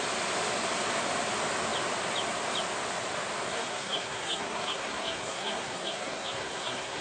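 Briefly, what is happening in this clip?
Heavy surf breaking on a beach, a steady roar of waves.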